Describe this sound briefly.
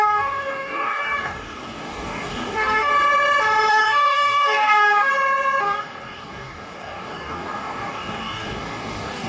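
Police nationale two-tone sirens of several vans in convoy, each alternating between a high and a low note, overlapping out of step, over passing traffic.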